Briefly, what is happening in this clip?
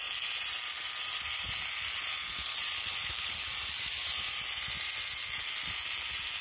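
Corded electric hair clipper running steadily as it cuts through a dog's thick, matted coat.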